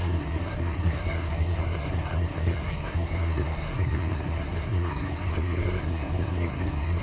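Mini lathe running with a steady hum while cutting a thread along a stainless steel rod.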